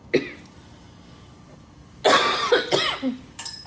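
A person coughing: one short cough about a third of a second in, then a louder bout of coughing about two seconds in that lasts about a second.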